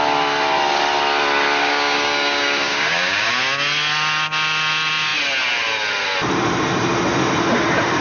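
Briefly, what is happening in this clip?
Chainsaw working a log, its engine revving up and dropping back again and again as it cuts.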